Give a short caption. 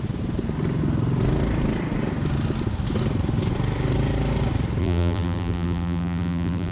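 Small single-cylinder mini bike engine running under throttle off-road, with dry leaves crunching under the tires.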